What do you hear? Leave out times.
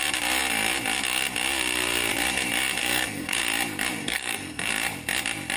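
Yamaha YFZ450 quad's single-cylinder four-stroke engine running under changing throttle as it rides over rough dirt trail, with rattles and knocks from the machine over the bumps.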